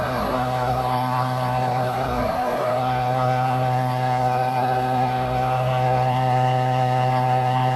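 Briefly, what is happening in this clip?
Gas-powered leaf blower engine running steadily, heard from roughly 150 feet away: an even drone with a steady higher whine above it.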